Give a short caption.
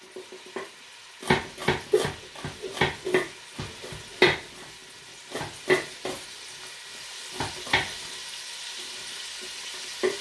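Kitchen knife chopping garlic cloves on a wooden cutting board.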